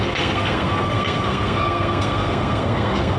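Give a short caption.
Train of loaded ballast hopper wagons rolling slowly during shunting.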